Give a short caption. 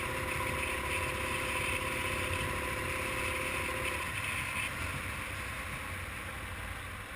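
Racing kart engine at full power on a lap, heard from on board.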